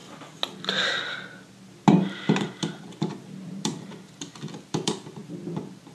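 Light clicks and scrapes of a flathead screwdriver tip seating in the slotted screw of a wall switch-and-outlet faceplate, with a sharper click about two seconds in.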